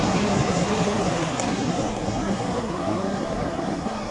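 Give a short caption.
Shallow surf washing up over the sand: a steady rush of breaking waves and foam.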